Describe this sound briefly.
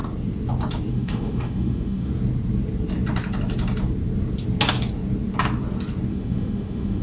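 Slow, sparse typing on a computer keyboard.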